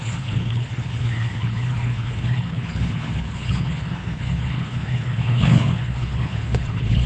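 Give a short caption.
Diesel engine of a loaded six-wheel dump truck running at low revs as it manoeuvres and reverses, a steady low drone.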